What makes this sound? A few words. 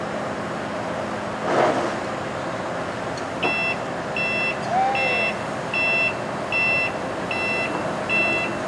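reversing alarm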